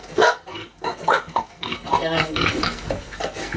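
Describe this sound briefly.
Domestic pigs grunting, many short, irregular grunts in quick succession.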